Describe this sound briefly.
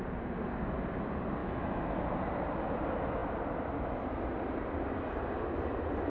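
Boeing P-8 Poseidon's twin CFM56 turbofans during the landing rollout on a wet runway.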